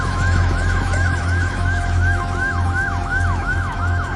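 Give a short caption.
Emergency vehicle siren in a fast yelp.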